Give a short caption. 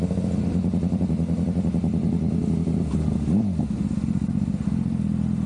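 BMW S1000RR inline-four engine running at a steady cruise, heard close up through an Insta360 camera's built-in microphone, with wind hiss.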